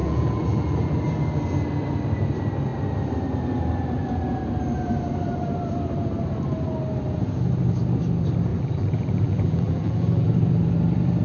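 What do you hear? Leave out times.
Cabin sound of a GolAZ-AKA-5225 articulated city bus, with its Mercedes-Benz OM 447 hLA diesel and Voith DIWA automatic gearbox. The engine and gearbox whine fall in pitch as the bus slows.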